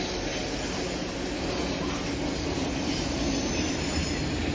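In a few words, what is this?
freight train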